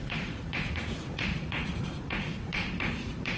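Chalk writing on a blackboard: about ten sharp taps as the chalk strikes the board, a couple a second, with faint scratching between the strokes.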